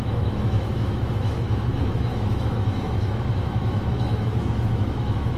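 Goldstar passenger elevator car travelling between floors, heard from inside the car: a steady low rumble with a faint high whine above it.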